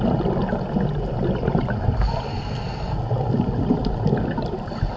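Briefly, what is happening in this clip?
Scuba breathing heard underwater through a camera housing.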